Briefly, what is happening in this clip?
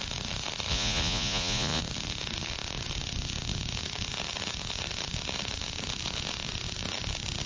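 MIG welder laying a continuous bead on a truck axle spring perch: the wire-fed arc's steady, even crackling hiss.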